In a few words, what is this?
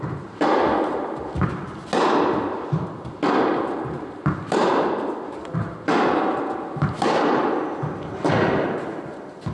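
tennis ball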